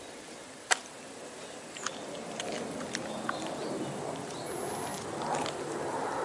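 Cats grooming and shifting close by: small scattered clicks and ticks, one sharp tick about a second in, over a soft rustling hiss that grows louder from about two seconds in.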